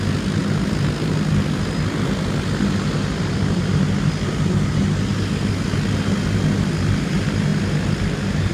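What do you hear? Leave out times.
A seaplane's propeller engine droning steadily.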